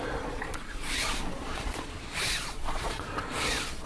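Paracord rasping as it is pulled through a woven knot mat: three drawn-out pulls about a second and a half apart, with a few light handling clicks.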